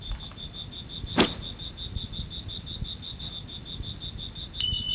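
Cricket chirping in a steady, rapid, high-pitched pulse over low rumbling noise. A single sharp click comes about a second in, and a short high beep near the end.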